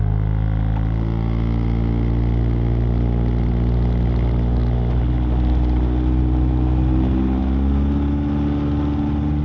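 Small fishing boat's engine running under power, its pitch rising as it speeds up just after the start and again near the end, with water rushing along the hull.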